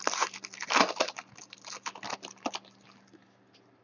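Foil wrapper of a trading-card pack being torn open and crinkled by hand, a dense crinkling for about three seconds that then dies down to a few faint ticks of cards being handled.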